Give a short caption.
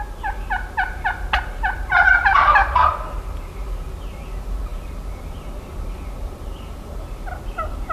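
Wild turkey gobblers gobbling several times.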